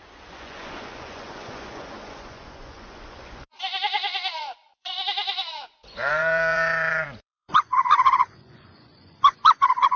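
A steady rushing noise for about four seconds, then sheep bleating: two quavering bleats, one long deeper bleat, and a few short, sharp calls near the end.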